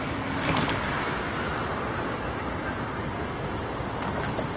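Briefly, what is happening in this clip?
Road traffic noise: a steady hiss of cars passing.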